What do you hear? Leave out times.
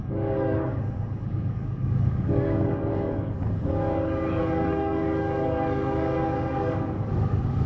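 Air horn of a Union Pacific GE AC45CCTE (ES44AC) diesel locomotive sounding for a grade crossing in several blasts.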